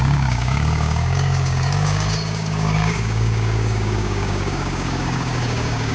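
Sonalika DI-35 tractor's diesel engine running, its pitch climbing and wavering through the first few seconds before settling steady.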